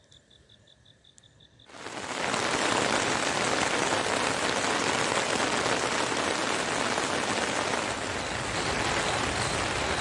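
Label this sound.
rain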